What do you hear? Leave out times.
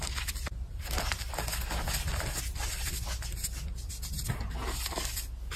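Reformed gym chalk being pressed, squeezed and raked through by bare hands: a continuous soft crunching and crumbling, with many small crackles as the clumps break up.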